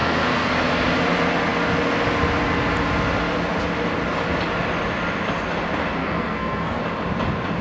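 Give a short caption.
Northern class 158 diesel multiple unit running, a steady drone of several held pitches over a rumble.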